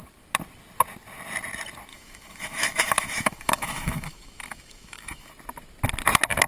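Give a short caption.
A Sumatran elephant calf guzzling milk from a plastic bottle, heard from a camera mounted on the bottle.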